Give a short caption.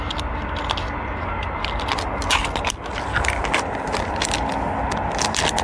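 Irregular clicks and handling noise of hands working fishing tackle right at the microphone while retying a line.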